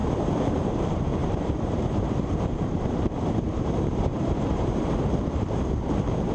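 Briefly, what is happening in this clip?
Steady, loud rush of wind over a motorcycle-mounted GoPro Hero 3+ microphone at motorway speed.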